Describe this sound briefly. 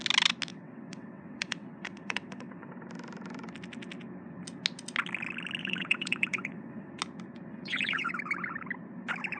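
Male budgerigar courting its reflection: bursts of high chirps and warbling chatter mixed with sharp clicks.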